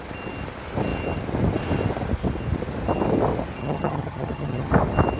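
Reversing beeper on an Isuzu Elf diesel minibus as it backs up: a short, high, even beep about three times every two seconds, over the rumble of the running vehicle.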